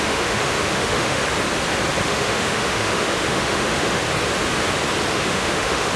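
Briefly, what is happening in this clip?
Rushing water of river rapids and a waterfall: a steady, unbroken hiss and rush of water running over rocks.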